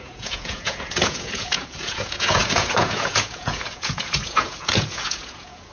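Horses' hooves stepping and shifting in wet mud: an irregular run of short clicks and knocks, thickest about halfway through, that dies down near the end.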